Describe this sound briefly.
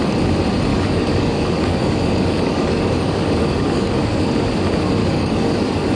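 Steady cabin noise of an Airbus A320 airliner on final approach, heard from a window seat over the wing: the engines and rushing air make a continuous loud roar.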